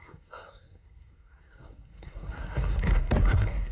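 Mountain bike rolling over a rough dirt trail, its tyres and the handlebar-mounted camera rattling. The sound is faint at first, then grows into a loud rumble in the second half.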